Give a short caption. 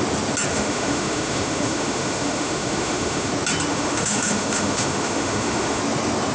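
A plastic seasoning sachet being squeezed and handled over a glass plate: a few short, sharp crinkles and clicks.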